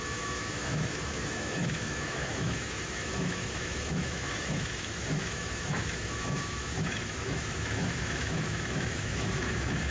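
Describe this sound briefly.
Class 52 two-cylinder 2-10-0 steam locomotive starting away from a stand, heard from the cab.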